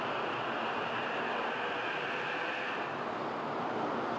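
Kintetsu limited express train running past a station platform: a steady rush of wheels and running gear, with a high hiss that eases about two and a half seconds in.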